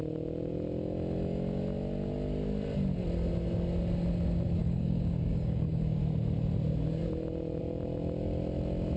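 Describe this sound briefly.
Suzuki motorcycle engine running under way, heard from the bike with wind rushing over the microphone.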